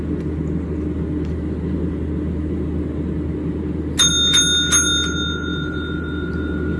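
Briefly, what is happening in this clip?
Pet training call bell (a push-top service bell) rung by a kitten pressing it with its paw.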